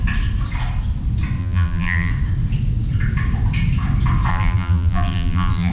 Netzow, Templin, Deutschland - night ambience, effluent, water dripping
village Netzow/ Uckermark at night, water dripping in an effluent, distant dog barking, a plane
(Sony PCM D50, Primo EM172)
Templin, Germany, 19 December